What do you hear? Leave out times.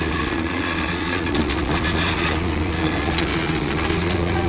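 Rock crawler buggy's engine running at low speed under load as it crawls up a rock ledge, slowly getting louder, with occasional clicks and knocks of tyres and chassis on the rock.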